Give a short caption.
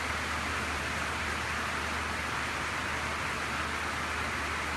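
Heavy spring rain pouring down steadily, a dense even hiss of rain on the carport roof and the ground around it.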